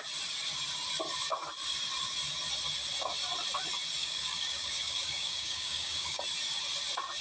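Large sawmill band saw running with a steady high hiss and whine as timber is fed along its carriage. There are a few short knocks and clatters scattered through it.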